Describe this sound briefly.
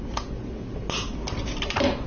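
LEGO pieces handled and fitted together by hand: irregular clicks, taps and short scrapes of small plastic parts and thin metal train axles on a tabletop.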